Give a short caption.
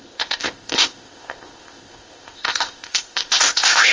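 A Kinder Joy plastic egg and its foil seal being handled and opened by hand: sharp crinkling and tearing in two spells.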